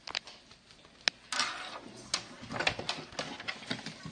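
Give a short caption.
A wooden-framed wall clock being handled and turned over on a table: irregular clicks and knocks of its frame and glass, with rustling of paper and clothing.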